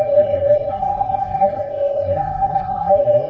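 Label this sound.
level crossing alarm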